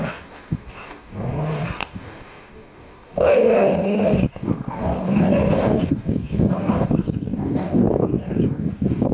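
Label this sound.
dog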